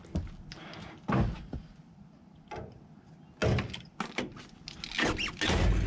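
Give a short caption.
Tools and equipment being handled: irregular thunks, knocks and rattles.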